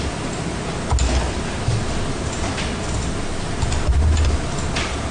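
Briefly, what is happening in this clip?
A few faint, widely spaced computer keyboard keystrokes and clicks.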